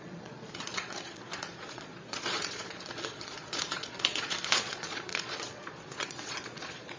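Plastic piping bag full of whipped cream crinkling as it is squeezed and worked by hand: a quiet, irregular run of small crackles.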